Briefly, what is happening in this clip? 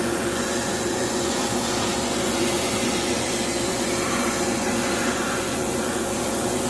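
Hobby spray booth exhaust fan running steadily with a constant hum, while an airbrush sprays black paint with a high air hiss.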